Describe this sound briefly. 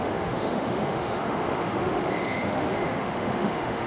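Steady rumble of city traffic noise.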